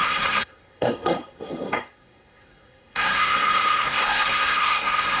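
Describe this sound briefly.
Metal-cutting saw cutting aluminium extrusion.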